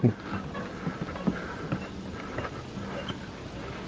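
A man's voice trailing off right at the start, then quiet outdoor background with a faint steady hum and soft scattered ticks of footsteps on the walkway.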